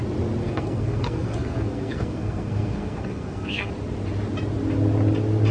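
A caged pet bird chirping faintly a few times over a steady low hum, with light ticks of small hands and food on a plastic high-chair tray.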